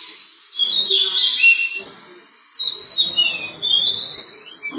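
Songbirds chirping and singing: a busy run of quick, high whistled notes that slide up and down, several overlapping.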